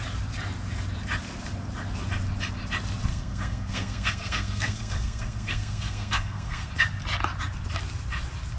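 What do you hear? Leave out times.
Dog panting in quick, short breaths over a steady low hum.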